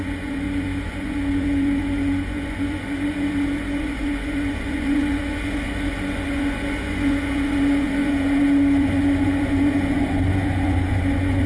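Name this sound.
ice resurfacer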